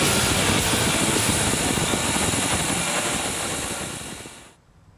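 Steam locomotive hissing steam, a loud steady rush with a low rumble underneath, fading out about four and a half seconds in.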